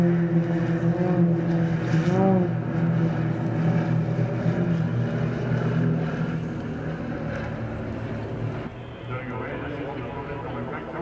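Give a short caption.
A formation of four Extra 330LX aerobatic aircraft flying overhead, their piston engines and propellers droning with several overlapping tones.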